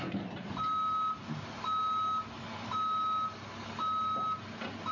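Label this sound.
excavator travel alarm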